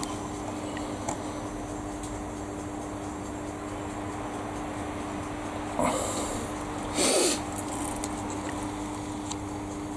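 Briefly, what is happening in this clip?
Steady low mains-electrical hum from the lamp test rig under load.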